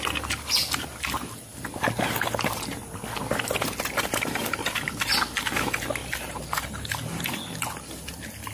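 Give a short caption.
A domestic pig eating wet feed from a metal bowl: a continuous run of irregular short smacks and slurps as it chomps and snuffles.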